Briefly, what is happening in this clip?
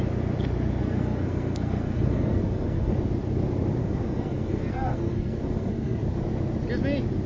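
Steady low hum of the UC3 Nautilus submarine's engine running as the boat manoeuvres on the surface, with faint voices now and then.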